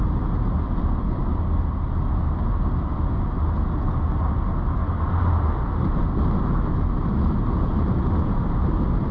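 In-cabin sound of a 1988 Mercedes-Benz 560SL under way: its V8 running steadily under tyre and road noise, a continuous low rumble with no sudden events.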